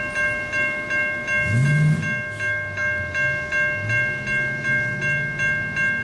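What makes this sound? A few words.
crossing bell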